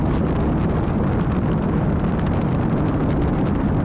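Steady wind rush on the microphone of a BMW K1200R Sport motorcycle cruising at road speed, with the bike's inline-four engine running evenly underneath.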